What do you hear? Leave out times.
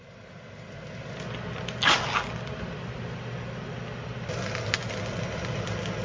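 Fish fillets frying in a double-sided grill pan, sizzling and crackling, with a few sharp clinks of the pan lid and utensils.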